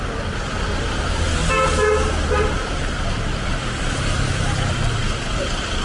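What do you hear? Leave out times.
Busy street ambience with a steady low traffic rumble and background voices. A vehicle horn honks briefly.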